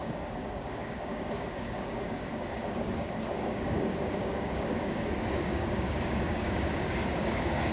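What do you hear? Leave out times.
Diesel-hauled test train, a Colas Rail Freight locomotive leading an overhead line inspection coach, passing slowly through the platform.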